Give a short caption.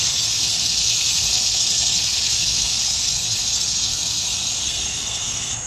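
Male annual cicadas buzzing.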